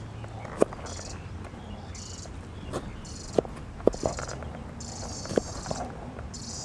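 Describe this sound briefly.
A large knife chopping young jackfruit on a wooden chopping board: about eight sharp chops at irregular intervals.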